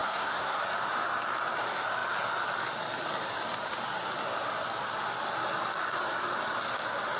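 G-scale garden railway train running along its track, heard from a camera riding on board: a steady running hiss, with a few short clicks near the end.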